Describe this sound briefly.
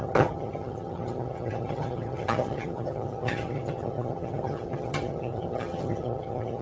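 Sunbeam humidifier's fan motor humming steadily, with scattered light taps and knocks on its plastic housing as a cat paws at it.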